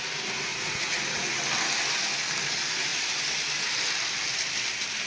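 Model railway train running around its track, a steady, even hiss-like whirr with no break.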